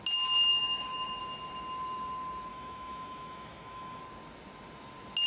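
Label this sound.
bell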